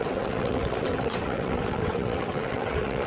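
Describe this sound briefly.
Steady room hum and hiss with a few light crackles of a plastic food bag being handled.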